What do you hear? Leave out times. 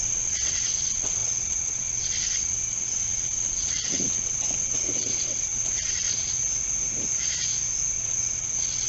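Crickets singing in a night chorus: a steady high trill with regular pulsed chirps.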